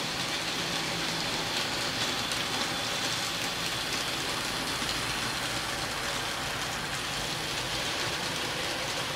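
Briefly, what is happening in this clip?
N-gauge model freight train running around a tight curve of TOMIX track. Its small wheels rolling on the rails make a steady hiss with light, scattered clicks.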